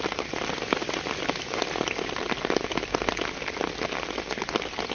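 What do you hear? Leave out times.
Steady rain falling on a surface: an even hiss with a dense scatter of separate drop impacts, unchanging throughout.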